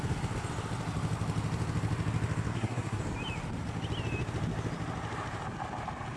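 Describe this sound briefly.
Road traffic passing through an intersection.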